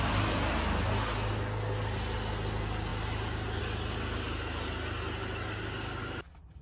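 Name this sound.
car engine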